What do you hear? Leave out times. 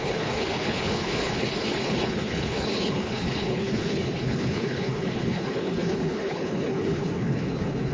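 Airbus A380's four turbofan engines running at taxi power as the airliner rolls past.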